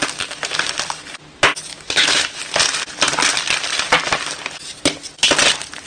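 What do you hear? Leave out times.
Hands crushing and crumbling soft blocks of gym chalk.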